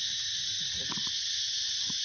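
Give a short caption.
A steady, high-pitched chorus of forest insects, shrilling without a break.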